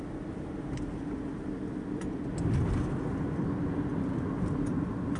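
Steady road and engine noise of a moving car heard from inside, getting louder about two and a half seconds in.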